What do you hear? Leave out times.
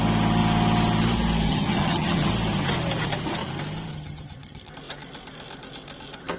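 John Deere 5105 tractor's three-cylinder diesel engine working hard under load as it drives a wheel up out of a dug pit in loose soil. The engine pitch rises and falls repeatedly.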